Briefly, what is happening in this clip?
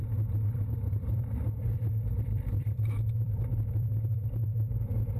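Loud, steady low rumble picked up by a handlebar-mounted camera on a bicycle riding through city traffic, with passing cars and taxis blended in.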